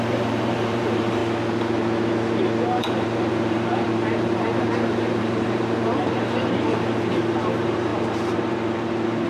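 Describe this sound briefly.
Steady low hum of electrical power equipment running under a 100 kW load. A few sharp metallic clicks come as the cam-lock cable connectors and meter leads at the panel are handled: one early.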